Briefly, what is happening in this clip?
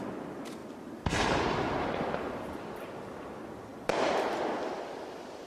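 Aerial firework shells bursting.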